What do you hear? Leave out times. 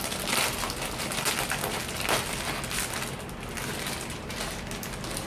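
Plastic bubble mailer crinkling and crackling as it is opened by hand.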